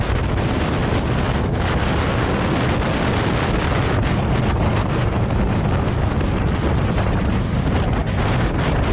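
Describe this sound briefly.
Heavy, steady wind buffeting on the microphone of a camera on a moving vehicle, with a low rumble underneath.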